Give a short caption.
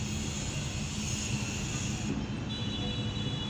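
Busy city street traffic heard from inside a moving vehicle.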